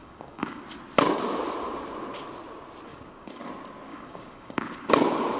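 Tennis rally on an indoor court: twice, about four seconds apart, a lighter knock and then a loud racket strike on the tennis ball, each strike ringing and echoing around the hall.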